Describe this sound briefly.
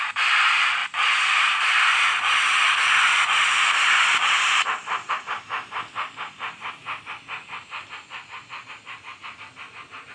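Sound-fitted Bachmann Webb Coal Tank model steam locomotive playing a Wheeltappers DCC sound file through its small speaker.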